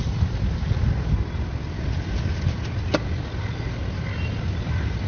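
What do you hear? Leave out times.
Steady low rumble of road traffic, with a few faint sharp clicks scattered through.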